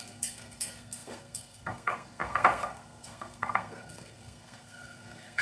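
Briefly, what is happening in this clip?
Light, irregular clinks and scrapes of a utensil against a dish as gram-flour paste is spread over a colocasia (taro) leaf.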